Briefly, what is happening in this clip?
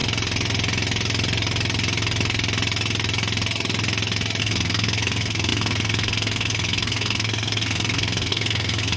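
Motorboat engine running steadily under load while towing a banana boat, with a constant rush of wake and wind.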